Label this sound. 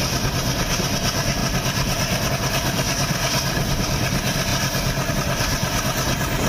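train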